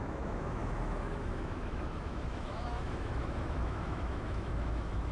Dvorakova ulica, Maribor, Slovenia - corners for one minute
one minute for this corner - dvorakova ulica, yard